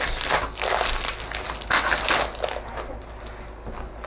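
Plastic snack bag of Goldfish crackers crinkling as it is squeezed and tugged in a struggle to tear it open. There are sharper crackles about half a second and two seconds in, and it quietens near the end.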